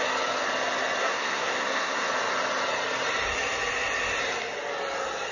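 Handheld hair dryer blowing steadily, a continuous rush of air used to blow out wet acrylic paint on a canvas. The sound eases a little about four and a half seconds in.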